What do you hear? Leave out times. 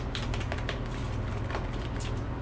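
Spoon clicking and scraping irregularly against a bowl while stirring a thick butter and maple syrup sauce, over a steady low hum.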